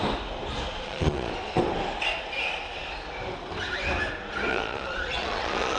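Electric radio-controlled short-course trucks running on an indoor carpet track: motor whine rising and falling in pitch as they speed up and slow down, over a steady running noise, with two sharp knocks about a second in.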